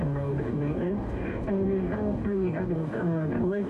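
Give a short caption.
A voice talking without a break on the car radio, heard inside the car's cabin.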